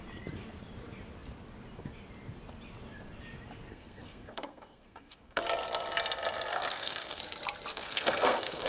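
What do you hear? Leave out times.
Water running and splashing as bunches of fresh herbs are rinsed over a metal pot.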